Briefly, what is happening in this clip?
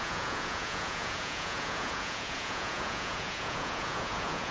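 Steady, loud wind roar over an onboard camera microphone riding at speed, with no engine note standing out.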